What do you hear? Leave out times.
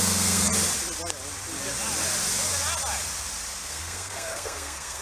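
A VW Beetle-based buggy's engine revving hard and steady as it climbs a steep muddy slope.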